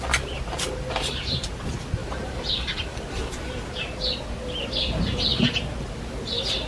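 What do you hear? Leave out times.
Small birds chirping in short bursts again and again.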